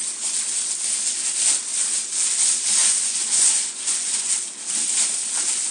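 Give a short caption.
Plastic wrapping crinkling and rustling continuously as a new flat-screen TV is pulled out of its protective bag.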